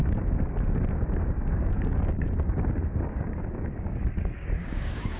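Jet boat running fast, heard as a steady low rumble of wind buffeting the mounted camera's microphone, with the boat's engine and water rush blended in. A brighter hiss of water spray comes in near the end.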